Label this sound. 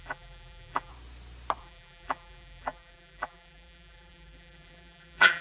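knocks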